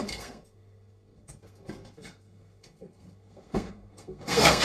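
Kitchenware being handled: a few brief knocks, then a longer, louder scraping rub near the end as dishes are shifted about.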